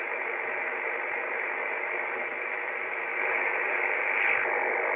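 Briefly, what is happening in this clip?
Icom IC-725 HF transceiver's receiver hiss and static as the tuning dial sweeps across the band in USB mode.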